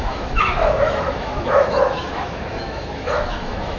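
A dog barking three times, about a second apart, each short bark dropping in pitch.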